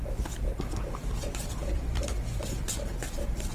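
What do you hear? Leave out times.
Trading cards being flipped one at a time through a hand-held stack: soft ticks and rustles of cardstock, with a couple of sharper clicks, over a steady low hum.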